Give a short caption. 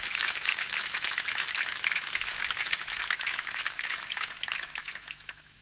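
Seated audience applauding.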